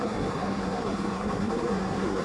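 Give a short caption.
Dehumidifier's refrigeration compressor and fan running with a steady hum.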